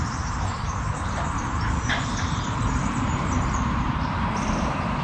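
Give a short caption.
Steady low rumble on the microphone, with a few faint bird chirps above it.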